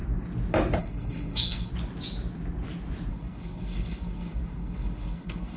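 A paper cup set down on a table with a single sharp knock about half a second in, followed by the rustle and brief squeaks of a paper tissue as hands and face are wiped.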